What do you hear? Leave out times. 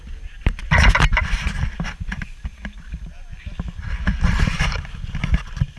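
Wind rumbling unevenly on an action camera's microphone.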